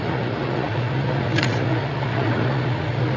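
Steady low hum with an even hiss under it: background room and recording noise. A single short click comes about halfway through.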